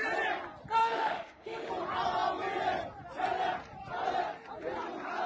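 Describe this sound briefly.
A crowd of protesters shouting, many raised voices overlapping one another.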